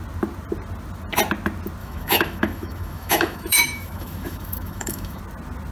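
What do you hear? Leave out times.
About six light clinks and taps of a plastic squeeze bottle and a metal spoon against a ceramic bowl, spread out with pauses between them, a couple ringing briefly.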